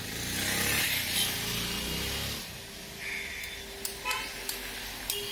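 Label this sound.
motor vehicle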